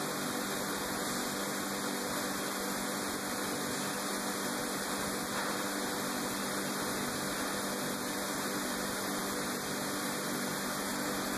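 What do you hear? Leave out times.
Extrusion blow moulding machine running: a steady mechanical hum of its motors and hydraulics.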